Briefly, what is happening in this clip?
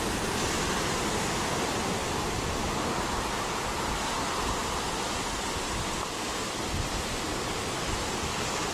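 Ocean surf breaking on the beach: a steady, even rush of noise with no distinct individual waves, and a few faint clicks.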